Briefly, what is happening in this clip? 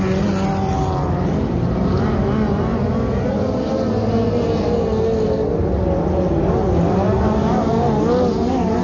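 A field of USAC midget race cars' four-cylinder engines running laps around a dirt oval. Several engine notes overlap, their pitch rising and falling as the cars pass and fade around the track.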